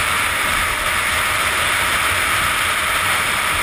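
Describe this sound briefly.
Skis hissing and scraping over packed snow on a downhill run, with wind rumbling on the microphone.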